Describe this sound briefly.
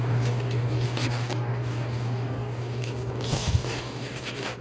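Footsteps and handling scrapes over a steady low hum.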